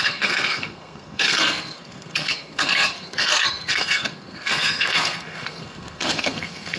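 A small metal shovel scraping and jabbing through the embers and charred logs under a campfire grill grate, in a dozen or so short, clattering strokes with the crunch of burnt wood breaking up.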